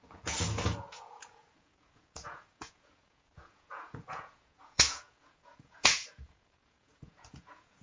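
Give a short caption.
Pliers and small metal pump parts handled on a workbench, giving scattered sharp clicks and knocks.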